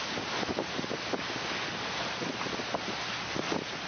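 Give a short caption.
Churning, foaming water rushing in a steady, even noise.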